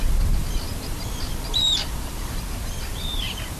Nesbister böd, Whiteness, Shetland, UK - Listening from the stone steps of the böd
This is the evening quiet outside the böd, as documented by the little on board microphones on the EDIROL R-09. The situation was very nice, some terns circling above, the heavy wooden doors of the böd gently thudding when stirred by the wind, some tiny insects browsing the rotting seaweed strewn around the bay, the sound of my steps receding into the long, pebbly curve of the beach, and distant baas from sheep and cries from geese occasionally entering into the mix. I loved the peace at Whiteness.